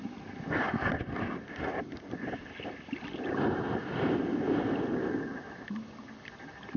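Underwater ambience picked up by a submerged camera: a muffled, irregular rushing rumble that swells twice, with scattered clicks, a sharper click near the end, and a faint steady whine.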